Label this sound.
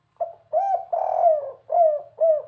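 dove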